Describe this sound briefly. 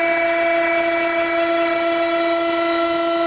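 CNC milling machine cutting a cast pump housing: a steady machining whine made of several held tones.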